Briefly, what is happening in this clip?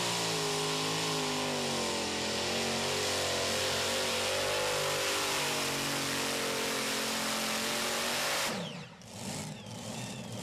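Supercharged multi-engine modified pulling tractors running at full throttle under load while pulling a sled. The engines climb in pitch.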